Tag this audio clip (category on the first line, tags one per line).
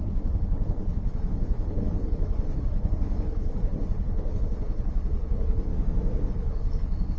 Soundscapes > Nature
field-recording
meadow
phenological-recording
raspberry-pi
soundscape
nature
alice-holt-forest
natural-soundscape